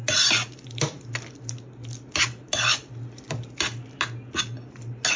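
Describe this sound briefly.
A heavy metal cooking spoon stirs thick, creamy chicken-and-spinach dip in a glazed oven dish, giving repeated sharp clinks and scrapes against the dish.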